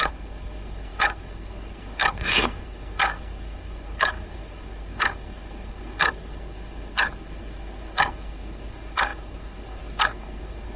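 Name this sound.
clock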